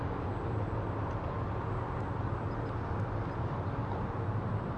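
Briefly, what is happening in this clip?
Steady low rumbling outdoor background noise with a light hiss over it and no distinct events.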